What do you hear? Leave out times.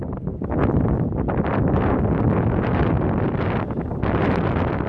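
Wind buffeting the phone's microphone in gusts, a loud rumbling noise that rises and falls.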